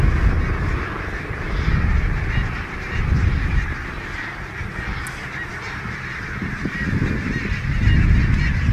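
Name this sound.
geese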